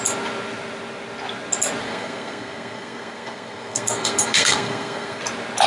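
Computer mouse buttons clicking: single clicks about a second and one and a half seconds in, then a quick run of clicks in the second half.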